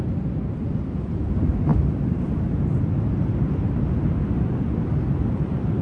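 Steady low outdoor rumble at the seashore, mostly wind buffeting the microphone, with one brief faint knock about two seconds in.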